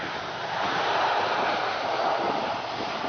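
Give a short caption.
Batik Air Airbus A320-200's jet engines during the landing roll.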